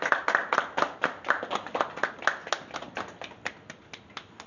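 A few people clapping by hand, loudest at first, then thinning out and dying away about four and a half seconds in.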